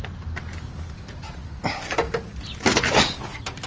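Handling and rustling noise from a hand-held camera being carried, with two bursts of rustle and knock about two and three seconds in, over a low steady rumble. A faint bird chirps a couple of times.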